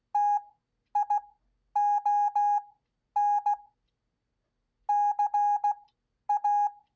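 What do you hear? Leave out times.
Morse code sidetone from a Vectronics PMT-228 CW trainer: a single steady beep keyed into dots and dashes, spelling out practice text. The letters are sent at Farnsworth spacing for 15 WPM, with long silent gaps between characters.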